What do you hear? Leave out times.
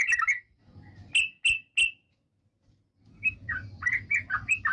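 Yellow-vented bulbul (trucukan) singing loudly.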